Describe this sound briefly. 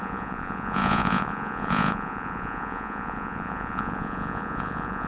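Motorcycle and scooter engines running at low speed in a slow-moving group, heard close from a bike-mounted camera. The revs rise and fall, and short rushes of noise come and go.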